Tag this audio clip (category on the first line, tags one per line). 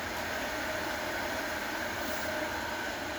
Soundscapes > Urban
Drive-by
Tram